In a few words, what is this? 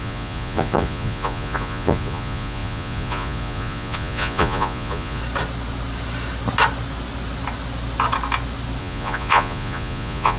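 hand tools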